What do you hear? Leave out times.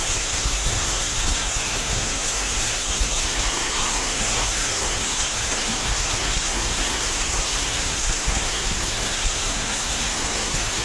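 Tall, narrow rainforest waterfall plunging and spraying onto rocks close by, a steady, even rush of falling water.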